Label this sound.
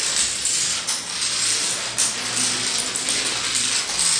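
dominoes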